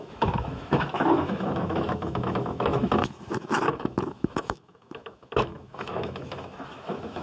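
Hands working the plastic windshield cowl and washer fluid hose: scattered plastic clicks, taps and rustling, with a quick run of sharp clicks about three to four seconds in and a single loud knock about five seconds in.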